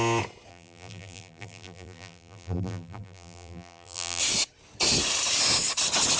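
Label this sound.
electric motor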